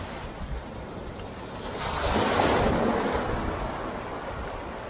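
Sea waves washing onto the beach, one wave swelling to a peak about two seconds in and then fading, with wind rumbling on the microphone.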